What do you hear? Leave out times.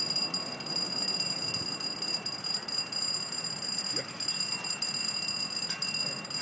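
Level-crossing warning signal sounding steadily as a continuous high tone, over a background of distant rail-yard and street noise.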